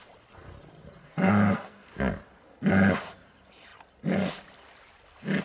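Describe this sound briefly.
Hippopotamus calling.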